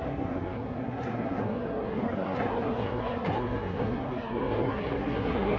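Medical helicopter flying over, a steady drone with a held tone that grows slightly louder.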